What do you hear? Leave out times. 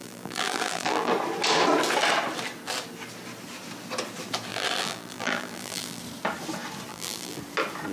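Irregular knocks, scrapes and rustles of household objects being moved and set down on a tile floor: a wooden stool, boxes and plastic containers being pushed into place.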